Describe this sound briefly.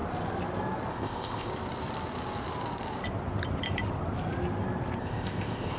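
Emergency-vehicle siren wailing, its pitch slowly rising and falling, over steady outdoor background noise, with a few light clicks.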